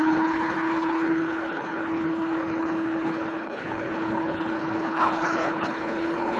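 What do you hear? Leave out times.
Shop vac motor starts with a rising whine and runs steadily, pulling through a 55-gallon steel drum dust separator.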